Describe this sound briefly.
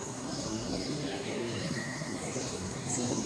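Small woodland songbirds singing and calling, short chirps and quick trills, over a steady low rumble.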